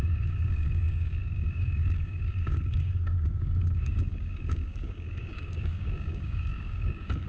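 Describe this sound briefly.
Riding a bicycle on a concrete path: a continuous low rumble of tyres and wind on the mounted camera. Over it, a steady high-pitched whine stops and starts several times.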